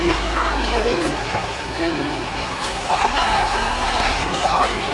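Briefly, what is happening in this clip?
Steady low engine and road rumble inside a car moving slowly in a traffic jam.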